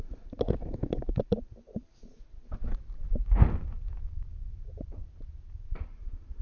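Plastic clicks and knocks from handling the lid and pump of a pump-style whipped cream maker as it is opened, with a louder burst of sound about three and a half seconds in.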